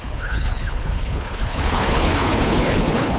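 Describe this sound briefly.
Surf breaking on a sandy beach.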